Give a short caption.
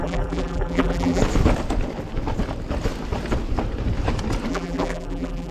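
Canyon Torque:ON electric mountain bike riding down a dirt singletrack: tyres rolling over dirt and leaves, with many short clicks and knocks as the bike rattles over bumps. A low rushing wind noise on the microphone runs under it, swelling and easing with speed.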